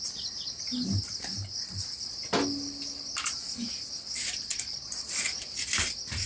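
Crickets chirring steadily in a high, even band, with a few scattered knocks and clicks, one about two seconds in followed by a short low hum.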